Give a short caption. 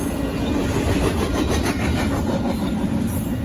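Union Pacific intermodal freight cars rolling past at speed: a loud, heavy rumble with wheel clicks over the rail joints.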